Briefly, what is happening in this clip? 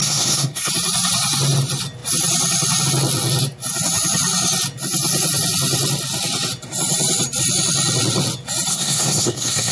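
Turning tool cutting into wood spinning on a large wood lathe.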